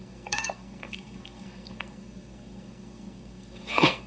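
Close-miked chewing of soft food, with a few small mouth clicks about half a second in and a louder clink of a spoon on the plate about four seconds in.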